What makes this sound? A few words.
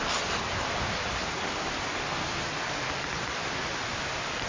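waterfall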